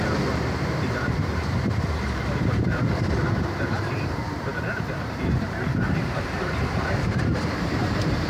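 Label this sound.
traffic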